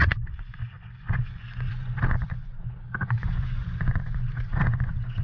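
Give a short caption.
Sounds aboard a small inflatable sailing dinghy under way: a steady low wind rumble on the microphone, with frequent irregular splashes and slaps of water.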